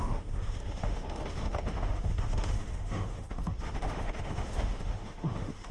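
Full-suspension mountain bike (a Santa Cruz Megatower) descending rough dirt singletrack at speed: a continuous low rumble of tyres over the ground with a dense, irregular rattle of knocks from the chain and frame.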